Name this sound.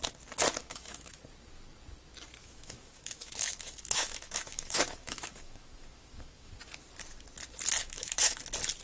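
foil wrapper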